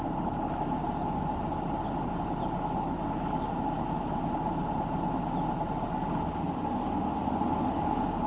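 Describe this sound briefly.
Steady road noise of a car driving: tyres and engine running at an even level without a break.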